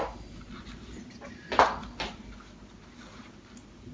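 Handling noises from a travel crib being assembled: three short scuffs and rustles of the crib's mesh fabric and frame as the mattress pad's loops are worked onto their hooks, the loudest a little under two seconds in.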